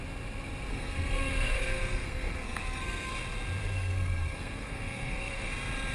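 Align T-Rex 250 electric RC helicopter flying at a distance: a faint, slightly wavering whine of its motor and rotors, louder for a moment about one and a half seconds in.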